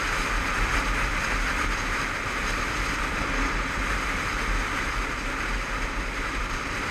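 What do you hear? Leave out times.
Riding on a Honda CBF500 motorcycle: a steady rush of wind noise over a helmet-mounted action camera, with the bike's running engine underneath.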